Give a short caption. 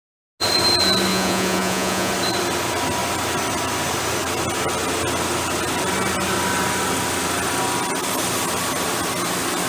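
Steady machine-shop noise.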